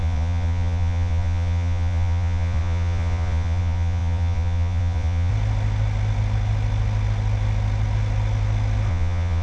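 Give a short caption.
Light single-engine airplane's piston engine and propeller droning steadily on final approach, with no change in power.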